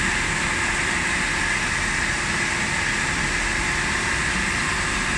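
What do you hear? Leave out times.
Heavy machinery at an iron sand processing plant running continuously: a loud, unbroken mechanical noise with a steady high whine over a low rumble, unchanged throughout.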